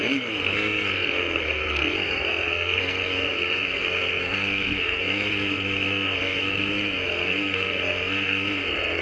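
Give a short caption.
Honda CRF250R dirt bike's single-cylinder four-stroke engine running under way, heard close up from on the bike.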